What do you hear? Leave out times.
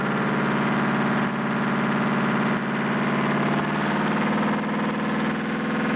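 Marine diesel generator set running steadily.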